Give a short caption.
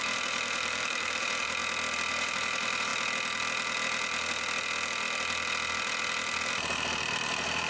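Mamod Minor 1 toy steam engine, a single oscillating cylinder on a disc crank, running fast with a steady, rapid buzzing beat.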